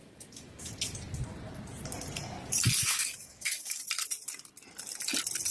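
Handling noise while walking: rustling of a nylon jacket and a plastic grocery bag against the phone, with scattered small clicks and clinks and a louder rustle about two and a half seconds in.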